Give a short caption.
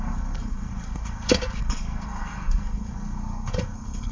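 Hollow concrete blocks and stones being handled and set in place.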